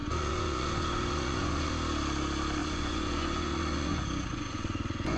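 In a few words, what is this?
dirt bike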